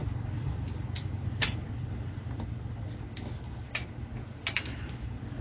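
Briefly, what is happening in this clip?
Light clicks and taps, about a dozen scattered irregularly, as small perfume refill vials are handled and knocked together, over a faint steady low hum.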